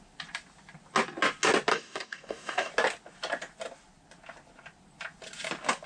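A red rotary desk telephone being handled, with irregular plastic clicks and knocks as the handset is set back on its cradle. The clatter is loudest about one and a half seconds in.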